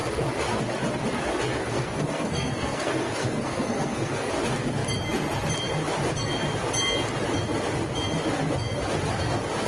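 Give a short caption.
Loud, continuous din of a festival street procession.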